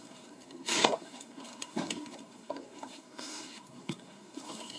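Wet squelching and soft pattering of masala-coated raw mutton, onion and tomato being scooped by hand off a steel plate and dropped into a clay handi, with small clicks and knocks of pieces against the pot and plate. A brief louder burst about a second in.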